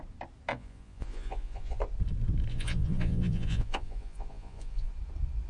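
Small flathead screwdriver prying at the socket clip on the upper end of a hood gas strut: a scatter of small, sharp metal-and-plastic clicks and taps, with a low rumble of handling a little past the middle.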